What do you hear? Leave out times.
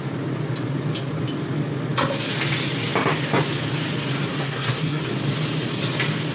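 Raw chicken pieces tipped into hot sesame oil in a wok.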